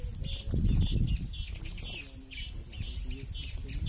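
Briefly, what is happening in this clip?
A flock of red-cowled cardinals chirping, with many short high calls overlapping, and a few lower clucking notes among them.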